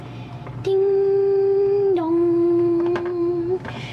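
A person humming two long steady notes, the second a little lower than the first.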